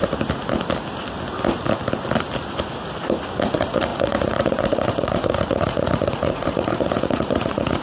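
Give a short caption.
Fast fingernail tapping and scratching on a glossy blue hard case for ASMR. It starts as scattered single taps.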